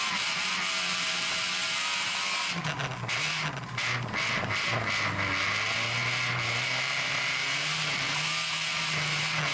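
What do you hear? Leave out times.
Folkrace car's engine heard from inside the cabin during a race heat, its pitch repeatedly rising and falling as the driver accelerates, lifts off and changes gear, over a steady hiss.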